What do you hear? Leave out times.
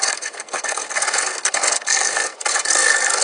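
Round file rasping across a wooden knife handle, shaping it in repeated strokes with short breaks between them.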